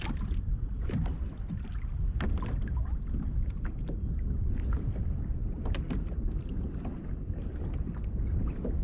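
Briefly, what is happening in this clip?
Small waves slapping and lapping against a fishing kayak's hull, with irregular taps and knocks over a steady low rumble.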